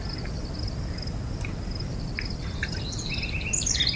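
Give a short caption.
Evening outdoor ambience: crickets chirping in a steady, evenly pulsed high trill.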